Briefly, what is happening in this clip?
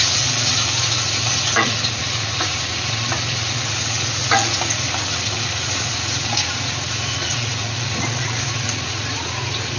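Chopped garlic, ginger and green chillies sizzling steadily in hot oil and melted butter in a nonstick kadhai, with a wooden spatula now and then stirring and tapping against the pan.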